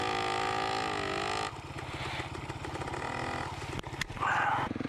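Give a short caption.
2021 GasGas MC450F dirt bike's 450 cc single-cylinder four-stroke engine running as it rides across sand, the revs rising and falling several times.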